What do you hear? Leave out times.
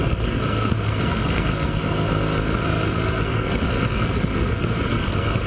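Motorcycle engine running at road speed, heard from the bike itself, its pitch rising and falling repeatedly with throttle and gear changes, over a steady rush of wind noise.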